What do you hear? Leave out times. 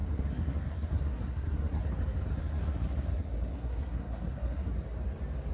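Norfolk Southern diesel freight locomotives approaching and passing close by, their engine rumble growing steadily louder.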